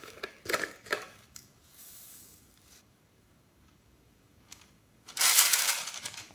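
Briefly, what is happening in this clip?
Hard plastic novelty containers being handled and emptied over a glass baking dish, clattering and rattling as their small contents pour out. The sound comes in a series of separate bursts.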